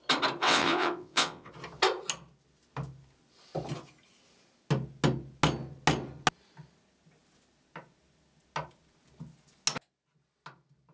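Hammer tapping on a small steel jew's harp frame clamped in a vise: a run of sharp metal strikes, some in quick bunches, for about ten seconds, then a few faint clicks.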